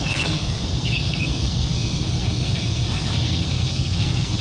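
Evening outdoor ambience: a steady insect drone, with short bird chirps scattered throughout and a low rumble underneath. One brief click comes about a third of a second in.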